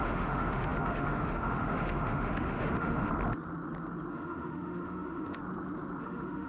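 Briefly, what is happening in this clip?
Riding noise from a camera on a moving bicycle: tyres rolling on a dirt and gravel path, with a steady rush and many small rattles and clicks.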